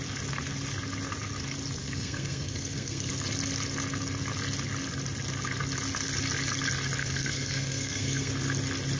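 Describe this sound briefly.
Food sizzling in a small pot on a portable gas stove, stirred now and then, a steady hiss over a steady low hum.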